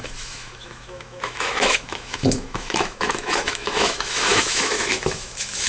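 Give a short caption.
Cardboard box and foam wrapping being handled and opened by hand: faint, irregular crinkling and rustling with a few light taps.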